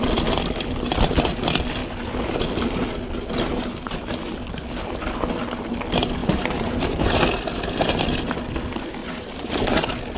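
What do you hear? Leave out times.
Trek Marlin 7 hardtail mountain bike ridden along a dirt trail: a steady rush of tyre and wind noise, broken by frequent sharp knocks and rattles as the bike goes over bumps.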